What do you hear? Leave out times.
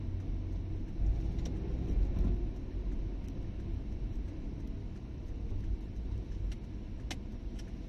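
Steady low rumble of a car's engine and tyres on the road, heard from inside the cabin while driving.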